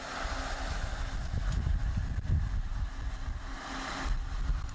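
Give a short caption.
Five-door Lada 4x4 (Niva 2131) four-cylinder engine running as the SUV drives down a steep sand slope, under a loud, uneven low rumble.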